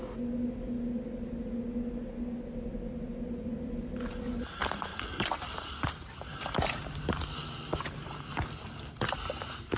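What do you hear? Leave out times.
A hiker's boot footsteps on a rocky, gravelly trail.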